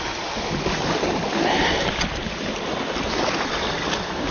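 Sea water washing and breaking over shoreline rocks, with wind on the microphone.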